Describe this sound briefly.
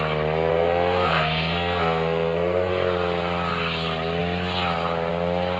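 Backpack two-stroke brush cutter with a metal blade running under load while cutting grass.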